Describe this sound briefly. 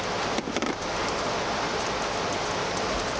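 Metal hand tools clinking and clicking on the battery's positive terminal as a wrench loosens it, a dozen or so scattered sharp clicks over a steady hiss.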